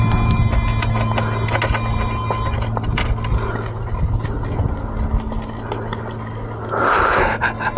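RC rock crawler working over rock: faint ticks and scrapes over a steady low hum of background noise, with a louder short scrabble about seven seconds in and a smaller one just after.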